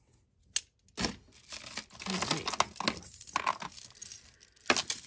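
Costume jewelry clinking and jangling as a tangled metal necklace of dangling drops is pulled from a plastic tub of jewelry, starting about a second in and going on busily. Just before it, a sharp click as the hinged cuff bracelet is opened.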